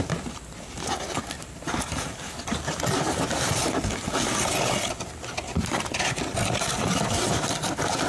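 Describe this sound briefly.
Cardboard sunglasses packaging and paper inserts being handled: an irregular run of rustling, sliding and crinkling, with light taps as pieces are set down.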